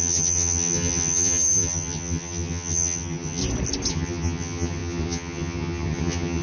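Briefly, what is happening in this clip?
Hummingbirds at nectar feeders.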